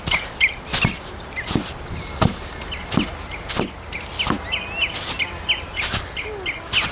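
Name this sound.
footsteps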